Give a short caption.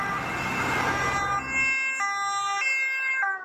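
A fire service van's emergency siren sounding over the noise of passing road traffic.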